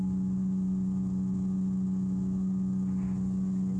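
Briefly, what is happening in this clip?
Evinrude E-TEC 115 two-stroke outboard running steadily at cruising throttle while the boat planes, a loud, even drone that holds one pitch throughout.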